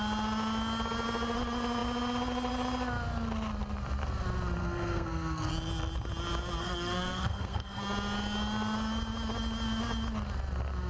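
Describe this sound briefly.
125cc two-stroke kart engine at race pace.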